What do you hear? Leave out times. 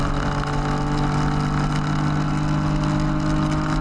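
BMW E36 328i's 2.8-litre straight-six engine heard inside the cabin under hard throttle on track, with wind and road noise.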